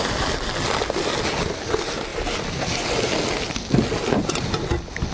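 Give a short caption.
Water sloshing and splashing, with scattered knocks.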